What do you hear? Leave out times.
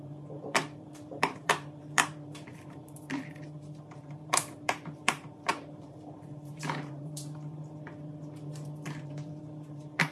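Silicone pop-it bubbles being pressed one after another on a large pop-it game board, each giving a short sharp pop, in small irregular clusters.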